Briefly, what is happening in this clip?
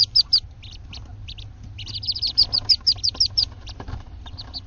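Wood duck ducklings peeping.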